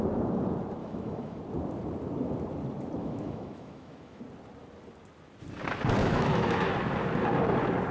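Thunder rumbling and slowly dying away, then a sudden sharp thunderclap about six seconds in that rolls on for a few seconds before cutting off abruptly near the end.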